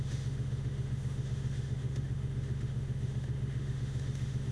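Tractor's diesel engine idling steadily, a low even hum with a fast regular pulse.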